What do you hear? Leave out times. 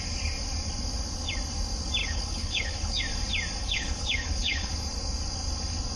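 Steady high chorus of crickets.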